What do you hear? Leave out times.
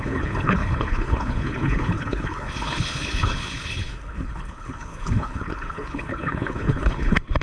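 Scuba regulator breathing heard underwater: the continuous bubbling rush of exhaled air, with a few short hissing breaths through the regulator.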